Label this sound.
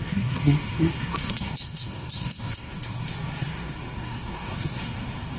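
bird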